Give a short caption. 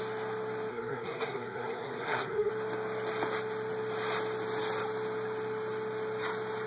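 A steady electrical hum with background hiss, and a few faint rustles as a printed cloth banner is unrolled and handled.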